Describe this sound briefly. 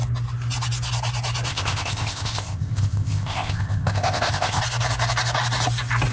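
Foam ink blending tool rubbing ink onto paper laid on cardboard: long runs of scratchy swishing broken by short pauses.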